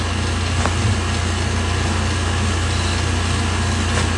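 A steady low hum with a light hiss, and a faint click about a second in and another near the end.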